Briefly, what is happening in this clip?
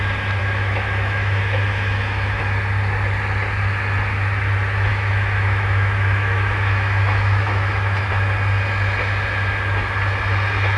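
Minami-Aso Railway trolley train Yusuge running steadily along the line behind its small diesel locomotive.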